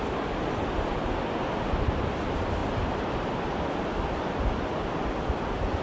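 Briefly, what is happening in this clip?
Ocean surf with big waves breaking: a steady rush of noise over a deep, uneven low rumble.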